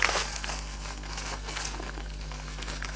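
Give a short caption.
Dry leaf litter rustling and crackling in short, irregular bursts, the sound of a brush-turkey's leaf mound being scratched and disturbed.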